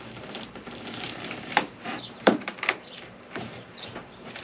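Scattered knocks and clacks of a wooden board being worked loose and pulled away from the van floor's edge, with three sharper knocks in the middle.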